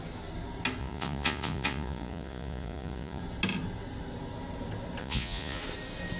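Steady hum of an M7 electric railcar running, heard inside its small restroom. A series of sharp knocks and clicks comes through the first half, and a louder hiss starts about five seconds in.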